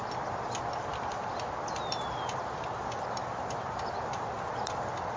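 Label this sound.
golf putter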